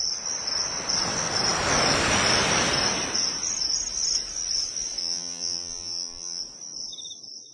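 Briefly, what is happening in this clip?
Crickets chirping in a steady, high pulsing trill.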